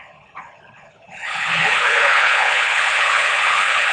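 A steady, loud hiss that starts suddenly about one and a half seconds in and holds on evenly.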